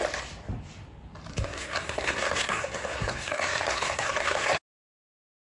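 Eggs being whisked by hand with a wire whisk in a bowl: rapid wet slapping of the liquid with light clicks of the wires against the bowl. It eases off briefly about half a second in, then picks up again and cuts off abruptly near the end.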